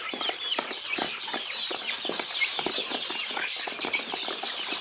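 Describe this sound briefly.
A crowded flock of young chickens cheeping and peeping continuously, many overlapping high calls at a steady level.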